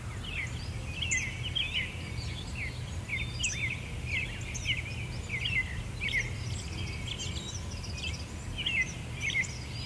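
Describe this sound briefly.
Nature ambience of small birds chirping in quick, falling notes over a steady low rumble.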